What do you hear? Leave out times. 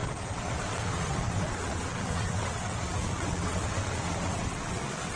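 A boat's engine running steadily under way, a deep low hum with wind and water rushing past.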